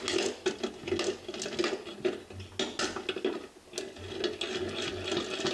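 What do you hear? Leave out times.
Steel ammo can being handled, with irregular metallic clatter and scraping.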